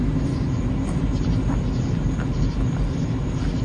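Steady low rumble of a moving car's road and engine noise, heard from inside the cabin.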